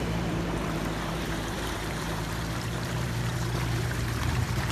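Pickup truck engine running steadily as the truck and the empty jet ski trailer roll through shallow water at a boat ramp, the water sloshing and splashing around the wheels.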